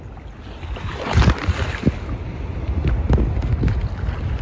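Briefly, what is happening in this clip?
Ocean water sloshing and splashing right at the microphone while wading in the surf, with wind buffeting the microphone.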